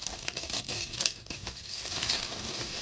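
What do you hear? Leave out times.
Clear plastic film being peeled and pulled away from a cardboard box.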